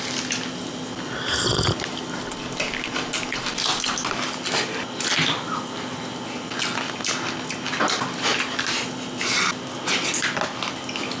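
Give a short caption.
Messy, wet eating of cereal soaked in Pepsi: slurping and chewing with irregular sharp clicks and drips, over a steady low hum.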